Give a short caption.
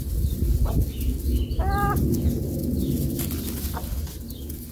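A flock of backyard hens feeding, with short clucks now and then and many quick pecking taps.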